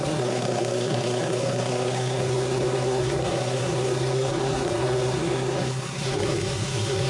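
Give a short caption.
Buick LeSabre's 3.8-litre V6 running at a steady held speed with yogurt drink, energy drink and dirt in its crankcase instead of oil.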